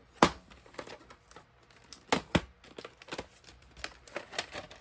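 A plastic VHS clamshell case being handled and opened, giving a series of clicks and knocks. There is a sharp click about half a second in, two louder snaps a little after two seconds, then a run of smaller clicks as the lid is opened and the cassette is handled.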